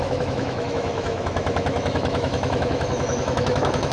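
Engine of a wooden river boat running steadily under way, with a rapid, even pulse of about ten beats a second.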